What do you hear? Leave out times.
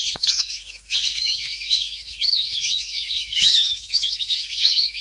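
Pikikat alis kuning songbird chattering in fast, high trills and chirps, almost without pause.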